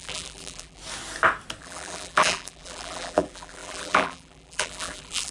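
Sheets of card stock and paper being handled and slid across a craft mat: rustling and scraping with several sharp taps and rubs.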